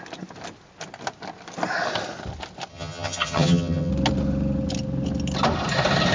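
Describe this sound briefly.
Scattered clicks and knocks.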